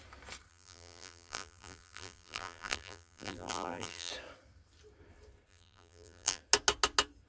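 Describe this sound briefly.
A metal utensil stirring in a stainless steel saucepan of rice and peas: irregular clinks, knocks and scrapes against the pan.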